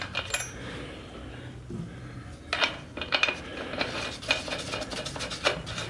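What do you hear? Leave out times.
Small metal parts clinking and scraping as a nut and washer are fitted by hand at the rear axle end of a motorcycle swingarm.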